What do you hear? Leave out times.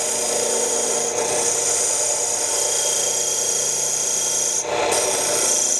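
A small homemade wood lathe is running while a hand-held turning chisel cuts into the spinning wood.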